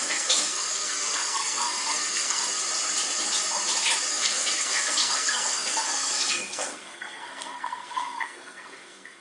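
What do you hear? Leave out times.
Kitchen tap running hard into the sink.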